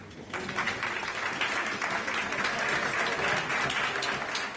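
Audience applauding, a dense patter of many hands clapping that starts about half a second in and holds steady.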